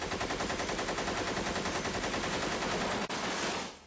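A rapid burst of automatic gunfire, very fast evenly spaced shots, loud and sustained; it breaks off a little past three seconds in, resumes briefly and stops just before the end.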